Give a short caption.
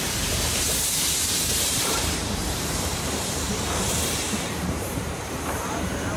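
C62 steam locomotive moving slowly under its own steam, with irregular low rumbling and knocks from the engine.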